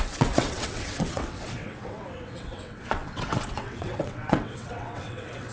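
Hands opening and handling a cardboard trading-card box and its foil pack: scattered light clicks, taps and rustles.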